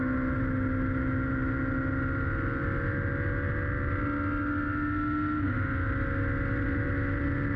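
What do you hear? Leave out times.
A Radical sports-prototype race car's engine heard from its open cockpit at racing speed. The pitch steps up through gear changes.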